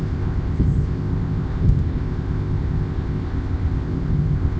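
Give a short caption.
Steady low rumble of tyre and engine noise heard inside a car's cabin while it drives at motorway speed.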